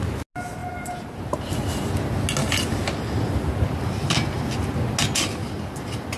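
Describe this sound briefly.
Metal clinks and rattles of a wire grilling basket being opened and handled over a metal tray: scattered sharp clicks over steady background noise.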